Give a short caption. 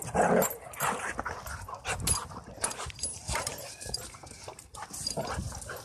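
Dogs play-fighting at close range: an uneven jumble of short barks, yips and whines, with scuffling and knocks as the dogs bump against the microphone.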